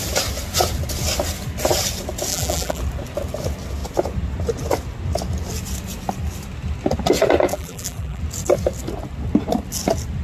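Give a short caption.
Small plastic waste bin being handled.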